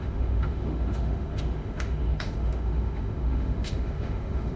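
In-shell roasted peanuts being cracked open between the fingers: a handful of short, sharp shell snaps at uneven intervals.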